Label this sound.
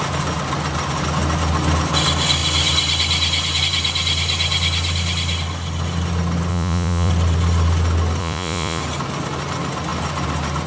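lathe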